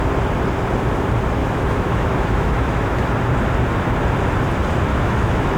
Berlin Bürknerstr., backyard window - unquiet night
gusts of wind in the birches behind my backyard, sirens, unquietness is in the air, that night before christmas.
(SD702, AT BP4025)